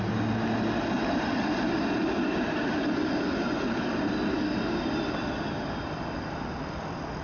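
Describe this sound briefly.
Toronto's Bombardier Flexity Outlook streetcars running on street track, mixed with passing road traffic.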